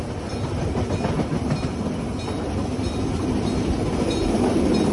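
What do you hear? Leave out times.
Harz narrow-gauge 2-10-2T steam tank locomotive 99 7245-6 running along the track with its train, a steady rumble of running noise.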